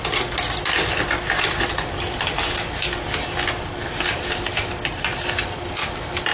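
Clear plastic parts bag crinkling and crackling in the hands as it is unfolded and opened, in a run of irregular sharp crackles, the loudest about half a second in.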